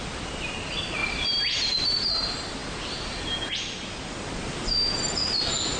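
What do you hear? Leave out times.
Birds singing two bursts of short whistled notes, stepping down in pitch with a few quick upward sweeps, over a steady rush of falling water from a small forest waterfall.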